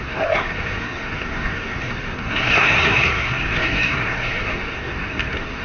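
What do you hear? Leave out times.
Steady rush of river current.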